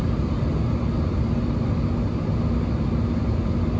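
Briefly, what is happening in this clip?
Steady cabin noise of an Airbus A320-216 climbing after takeoff, heard from a window seat over the wing: the even drone of its CFM56 turbofan engines and rushing airflow, with a steady low hum running through it.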